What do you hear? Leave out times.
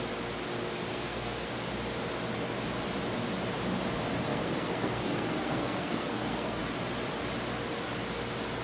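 Steady, even rushing noise with a faint low hum underneath.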